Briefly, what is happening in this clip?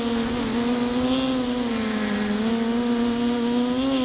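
Armattan Tilt FPV quadcopter's brushless motors and propellers buzzing at a steady pitch, heard through its onboard camera.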